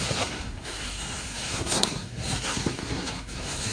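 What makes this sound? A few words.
bedding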